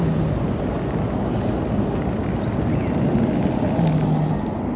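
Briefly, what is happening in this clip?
Orange-and-white cat snoring in its sleep.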